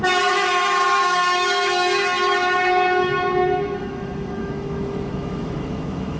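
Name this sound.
bullet train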